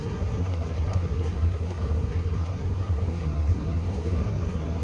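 Cabin noise of a Bombardier CRJ900 taxiing: a steady low rumble with an even hum from its two rear-mounted turbofan engines at low thrust.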